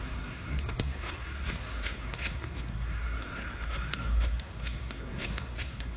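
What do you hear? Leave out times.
Scissors snipping through foam makeup sponges, in clusters of quick sharp snips with short pauses between.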